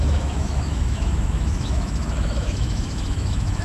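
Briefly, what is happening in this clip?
Outdoor ambience.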